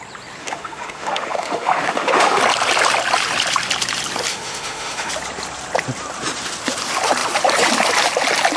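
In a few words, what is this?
water splashing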